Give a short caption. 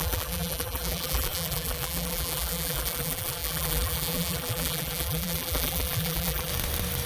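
A stick-welding (SMAW) arc crackling and sizzling steadily as an electrode burns, laying a cap pass on steel pipe.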